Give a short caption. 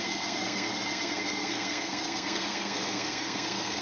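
Wema WM270 single-cylinder petrol engine on a Firman FFC400 concrete cutter running steadily at speed.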